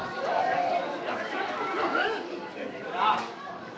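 Several people talking at once, with one louder, rising voice about three seconds in.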